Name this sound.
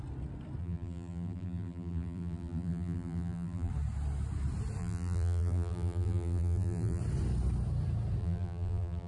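traffic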